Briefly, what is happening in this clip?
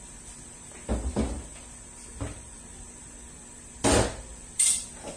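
Kitchenware being handled: a handful of knocks and clatters as pots, containers and dishes are picked up and set down.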